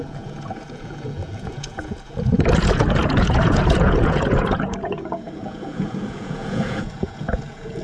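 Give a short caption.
Scuba diver breathing through a regulator underwater.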